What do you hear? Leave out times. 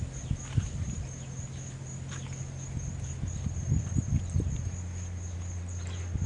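A cricket chirping on and on in a high, evenly pulsing trill, over a low steady hum.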